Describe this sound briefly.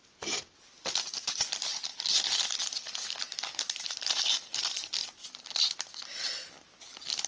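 Foil wrapper of a Pokémon booster pack crinkling and tearing as it is ripped open, a pack that opens roughly.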